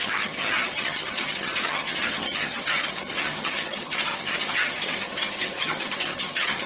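Three dachshunds trotting on a running treadmill belt: a quick, irregular patter of soft noisy scuffs, two or three a second.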